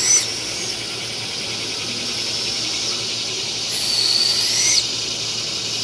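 A bird's high, thin whistled call, held level and then rising before breaking off sharply, heard twice about four seconds apart over a steady high hiss.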